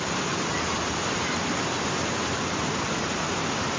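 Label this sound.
river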